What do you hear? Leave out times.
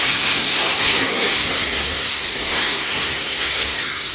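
Model wooden roller coaster running.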